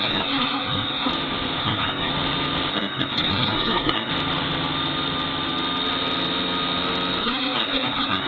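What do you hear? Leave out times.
Quadcopter's brushless electric motors and propellers whining steadily, heard from a camera mounted on the craft.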